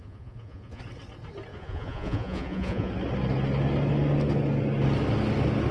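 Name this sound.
engine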